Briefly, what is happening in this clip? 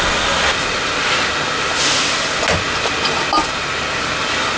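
A handful of light knocks and clunks as someone moves about inside a camper van, sits down and handles things on a table.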